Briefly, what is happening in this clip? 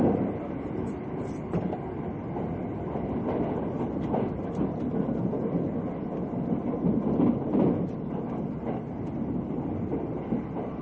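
Thunderbird limited-express electric train running at speed, heard inside the passenger cabin: a steady rumble of wheels on rail with a faint steady whine, broken by a few louder knocks.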